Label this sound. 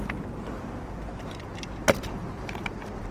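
knocks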